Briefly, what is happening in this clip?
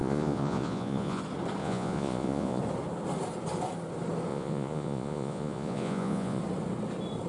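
Heavy diesel lorries passing close by on a highway one after another, engines running and tyres rumbling, swelling as each goes past.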